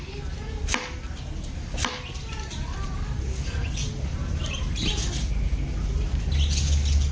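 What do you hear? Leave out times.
A kitchen knife slicing a cucumber on a bamboo cutting board.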